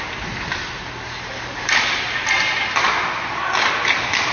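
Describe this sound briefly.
Ice hockey play in a rink: a string of sharp knocks and thuds from sticks, puck and boards, with scraping rushes of skate blades on the ice and players calling out.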